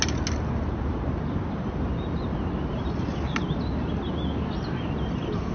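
A steady low rumble of distant city traffic, with a songbird warbling from about two seconds in. A few sharp clicks from the fishing rod and reel being handled, the loudest just after the start and one more in the middle.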